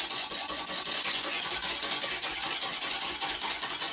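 Wire whisk beating cream into egg yolks in a glass bowl, its wires clicking rapidly and steadily against the glass, about eight to ten strokes a second.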